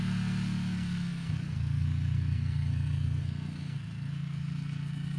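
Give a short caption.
Polaris RZR 800 side-by-side's twin-cylinder engine running as it is driven.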